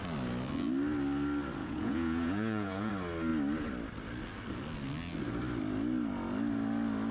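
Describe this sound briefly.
Dirt bike engine being ridden hard, the throttle opening and closing again and again so the engine note keeps rising and falling.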